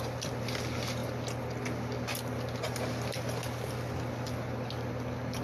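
Someone chewing fried fish: scattered soft mouth clicks and smacks over a steady low background hum.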